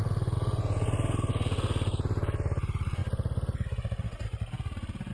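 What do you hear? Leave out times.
Dirt bike engine running at low, even revs while riding on a sandy trail, heard close up from the rider's helmet.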